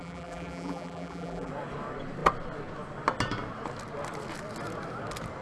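Metal trading-card tin handled and opened, with two sharp clicks about two and a half and three and a quarter seconds in and lighter handling ticks. Behind it a steady murmur of crowd chatter.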